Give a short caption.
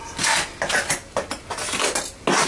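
A blade cutting and scraping at a taxidermy body blank for a goose, trimming it down to size: a run of irregular scraping strokes.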